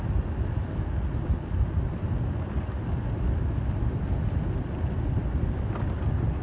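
Wind buffeting the microphone of a camera moving along a street: a steady, unevenly fluttering low rumble.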